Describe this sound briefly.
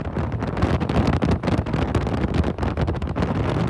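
Loud, steady rushing noise, like wind on the microphone while moving.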